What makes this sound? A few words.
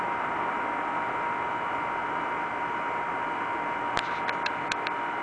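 background hum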